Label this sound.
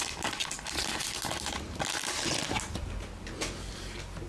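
foil wrapper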